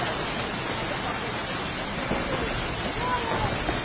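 Steady rushing noise of soil and debris pouring down a steep mine cliff face in a landslide, with faint shouting voices in the middle.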